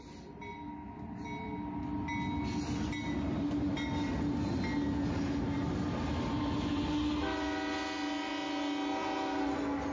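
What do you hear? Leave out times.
A train passing.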